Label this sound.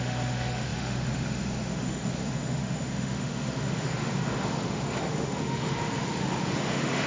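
engine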